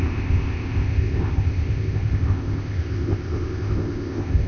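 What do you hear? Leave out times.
BMW HP4's inline-four engine under way, its pitch climbing and falling as the bike speeds up and slows.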